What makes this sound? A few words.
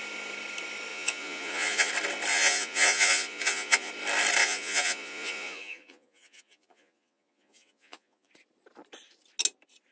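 wood lathe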